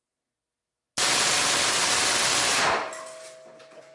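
Custom full-auto AR-pattern submachine gun, an AR built with WWII grease-gun features and fed from a Glock magazine, fires one continuous burst of just under two seconds, starting about a second in, and empties the magazine. The shots run together into one solid, distorted wall of noise that stops suddenly and then dies away in the room's echo.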